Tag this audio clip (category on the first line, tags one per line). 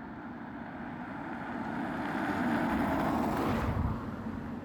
Sound effects > Vehicles
asphalt-road
car
moderate-speed
passing-by
studded-tires
wet-road